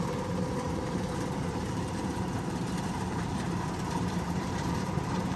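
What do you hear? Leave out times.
Kubota DC-105X rice combine harvesters, diesel engines and threshing gear running in a steady drone under load as they cut lodged rice.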